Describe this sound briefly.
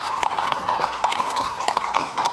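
Horses' hooves clip-clopping at a walk on a wet paved lane, a continuous irregular patter of hoof strikes.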